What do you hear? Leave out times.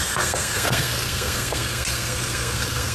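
Beef and potato curry sizzling in a Dutch oven pot as the meat browns in its masala.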